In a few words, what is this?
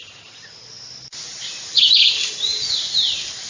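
bird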